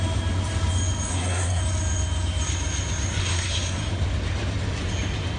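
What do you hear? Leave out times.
Freight train of tank cars and covered hoppers rolling past: a steady low rumble and clacking of steel wheels on the rails.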